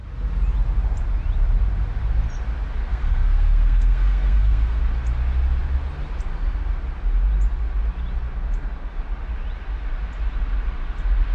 all the mornings of the ... - mar 27 2013 wed